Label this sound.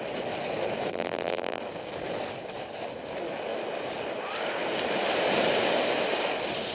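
skiing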